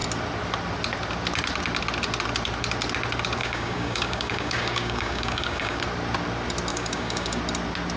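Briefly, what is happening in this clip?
Typing on a mechanical keyboard with white sculpted keycaps: quick runs of key clicks broken by short pauses, over a steady low hum.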